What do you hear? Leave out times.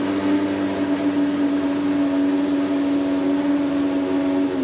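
Judd GV10 3.5-litre naturally aspirated V10 in a Lola T92/10 Group C car, warming up. It comes in suddenly at full loudness and runs at a steady idle.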